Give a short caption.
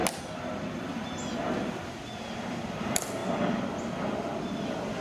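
Steady outdoor background rumble with a few sharp clicks.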